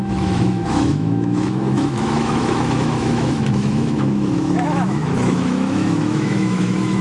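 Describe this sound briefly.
Car engines running hard and revving up and down over and over as two old cars, a Buick and a Saturn, drive around a field and push against each other, with a few sharp knocks.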